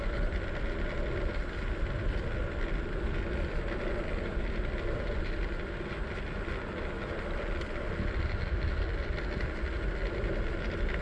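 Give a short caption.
Segway Ninebot ES4 electric scooter on the move on solid tyres: a steady low rumble of the tyres and road noise.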